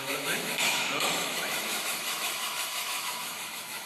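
Hand file being pushed across a metal workpiece clamped in a bench vise, a rough scraping rasp, with two sharp strokes standing out about a second in.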